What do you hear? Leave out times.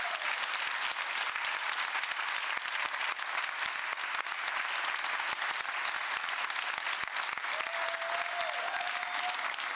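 Audience applauding steadily in a large hall, a dense unbroken clapping, with a few short calls from the crowd now and then above it.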